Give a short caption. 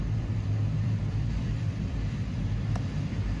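Steady low drone of a de Havilland Canada Dash 8-100's turboprop engines and propellers, heard from inside the passenger cabin.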